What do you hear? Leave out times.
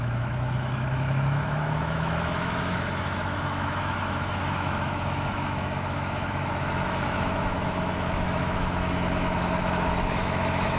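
Kirovets K-700 articulated tractor's turbodiesel engine working hard under load while dragging a tractor-pulling sled.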